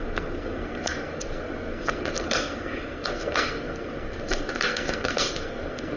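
Tarot cards being handled and laid down: a string of about ten sharp, separate card clicks and snaps spread unevenly over a few seconds.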